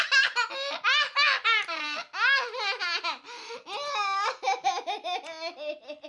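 A young girl laughing hard in long, high-pitched peals that rise and fall almost without a pause.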